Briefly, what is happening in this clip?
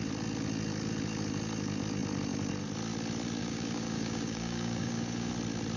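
Dolmar two-stroke chainsaw engine, warmed up, running steadily at idle while the L (low-speed) mixture screw on its freshly cleaned carburettor is turned to find the highest idle speed.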